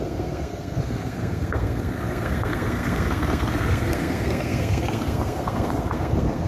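Wind blowing across the phone's microphone as a steady low rumble, with a sharp click about one and a half seconds in and a few faint ticks later.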